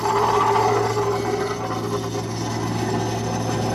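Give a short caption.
Shovels and a rake scraping and spreading fresh asphalt.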